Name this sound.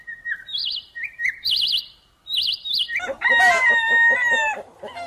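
bird; rooster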